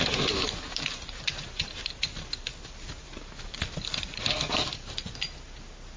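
Metal clicks and rattles of a foothold trap's chain as a trapped white wolf lunges against it, with scuffling in the snow. A string of sharp clicks comes in the first few seconds, then a rush of scuffling and rattling about four to five seconds in.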